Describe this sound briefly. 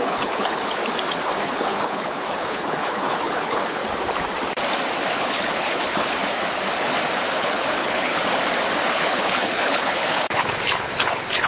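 Shallow stream water running and trickling over rocks, steady throughout, briefly cut off a few times.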